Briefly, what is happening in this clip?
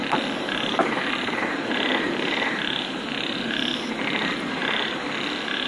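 Road noise recorded under a moving car beside the rear wheel: a loud, steady rumble of tyres on the road with wind buffeting and a steady hum.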